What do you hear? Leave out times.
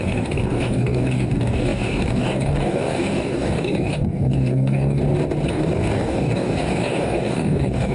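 Car engine heard from inside the cabin while driving, its note rising and falling through gear changes and throttle lifts, with road and tyre noise underneath.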